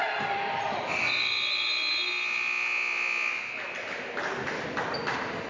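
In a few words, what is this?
scoreboard buzzer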